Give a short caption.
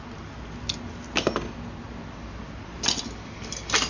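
Scattered small clicks and clinks of metal tweezers and the plastic parts of a disassembled Logitech Anywhere 3 mouse being handled as its battery pack is lifted out.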